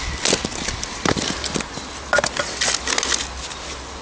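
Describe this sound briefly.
Wood being split with a large fixed-blade bushcraft knife: groups of sharp wooden knocks and cracks.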